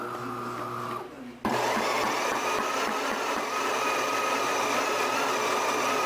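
De'Longhi Magnifica espresso machine running as it makes a shot: a steady motor whine for about two seconds, then after a short break a louder, steady whirring hiss.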